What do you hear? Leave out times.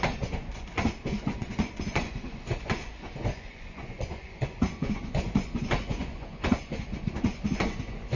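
Indian Railways passenger coaches rolling past close by, their wheels clattering over the rail joints in a continuous, irregular clickety-clack over a low rumble.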